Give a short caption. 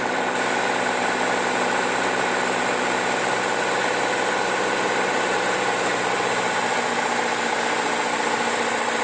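Piston engine and propeller of a single-engine light aircraft heard from inside the cabin, a loud steady drone.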